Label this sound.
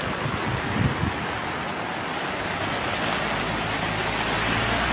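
floodwater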